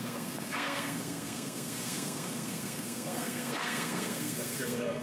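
Steady background hum with a constant low tone, broken twice by a short hiss: once about half a second in, once about three and a half seconds in.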